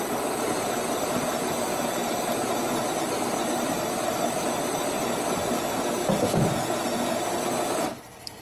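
Spinn centrifugal coffee machine's motor running steadily in its brew cycle, with a few louder knocks about six seconds in, then cutting off suddenly near the end.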